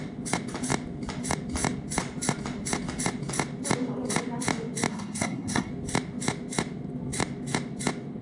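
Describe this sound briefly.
A cold welding machine's TIG torch firing pulsed spot welds while filler wire is fed into a small hole.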